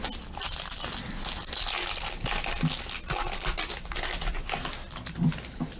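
Foil wrapper of a trading-card pack being torn open and crinkled by hand: a dense run of crackles with one sharp crack about three seconds in.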